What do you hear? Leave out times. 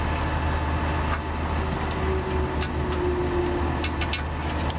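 A medium-duty wrecker's engine running steadily at idle, with scattered sharp metallic clinks and rattles over it.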